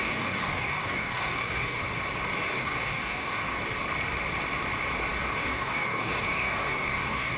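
Steady rush of whitewater pouring over a river ledge into a foaming standing wave, heard close to the water.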